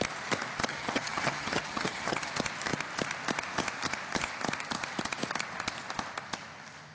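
A large assembly applauding, many people clapping at once, as the vote by acclamation that elects the vice-presidents. The clapping starts at once, holds steady and dies away near the end.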